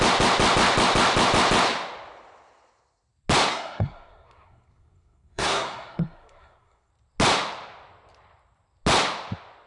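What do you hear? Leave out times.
CZ 75 P-01 9mm pistol firing.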